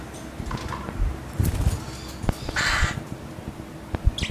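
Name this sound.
parrot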